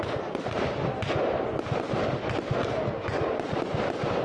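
Fireworks display: about ten sharp bangs of fireworks bursting at uneven intervals, two or three a second, over continuous noise.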